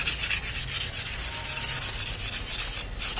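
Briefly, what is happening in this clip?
P800 wet-and-dry sandpaper rubbed back and forth along a screwdriver handle while wet sanding, giving a steady scratchy hiss with a few brief breaks between strokes.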